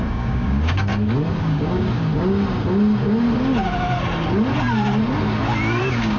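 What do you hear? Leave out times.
Drift car engine running at steady revs.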